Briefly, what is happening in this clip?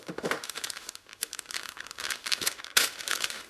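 Large metallized anti-static shielding bag crinkling and rustling as it is handled around a boxed device, a dense run of irregular crackles.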